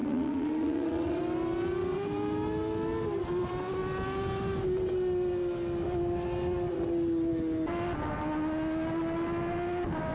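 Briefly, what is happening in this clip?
Kawasaki superbike's inline-four engine under way at speed.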